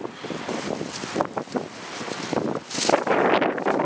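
Wind buffeting the microphone: a rough, gusting rush that rises and falls unevenly.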